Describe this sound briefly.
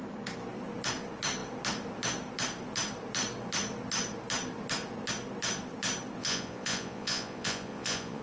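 Hammer blows on a red-hot pattern-welded Damascus blade (1084 and 15N20 steel) on an anvil.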